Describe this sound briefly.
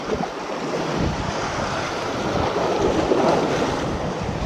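Sea surf washing against the shore rocks, with wind buffeting the microphone.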